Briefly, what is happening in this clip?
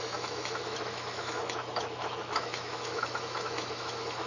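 South Bend metal lathe running in back gear with a steady hum, while silicon carbide lapping grit grinds between a hand-held taper lap and the spinning MT3 headstock taper. The grinding comes through as a continuous dense gritty ticking and crackling.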